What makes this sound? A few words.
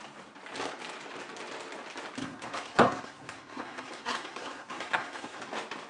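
plastic bag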